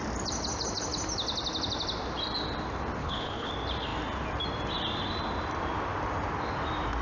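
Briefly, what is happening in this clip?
Wild songbirds singing.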